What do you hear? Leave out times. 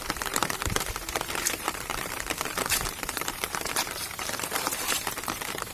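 Steady patter of rain falling on a pond and the wet ground, a dense even ticking of drops.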